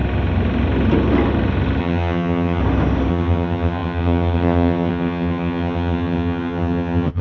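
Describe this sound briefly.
Caterpillar 336 hydraulic excavator running steadily under load as it digs and swings, its engine and hydraulics making a constant drone, with a few metallic knocks.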